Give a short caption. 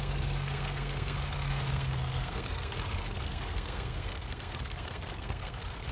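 Heavy rain pelting a car's roof and windshield, heard from inside the cabin, a dense steady hiss with fine ticks.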